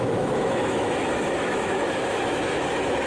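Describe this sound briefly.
A TER passenger train running past.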